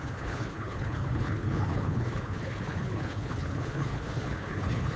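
Steady engine and road noise heard from inside the cabin of a moving car, mostly a low, even rumble.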